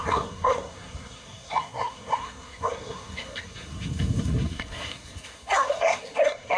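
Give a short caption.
Small dogs barking.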